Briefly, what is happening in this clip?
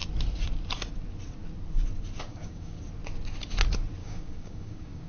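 1990 Upper Deck baseball cards flipped through by hand, each card sliding off the stack against the next: a run of irregular light clicks and swishes, with an occasional soft knock.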